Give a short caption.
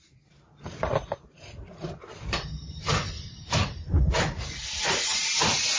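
Several sharp metal knocks as a rusty iron chain link is set into a small ceramic-wool-lined pipe forge.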